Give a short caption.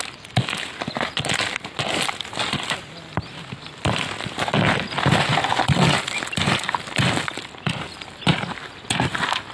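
Gravel and stones scraped and knocked against each other as soil is dug through by hand.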